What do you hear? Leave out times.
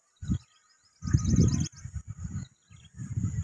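Outdoor field ambience: a steady high insect drone with small birds chirping, broken by irregular low rumbling gusts of wind on the microphone, the loudest sound.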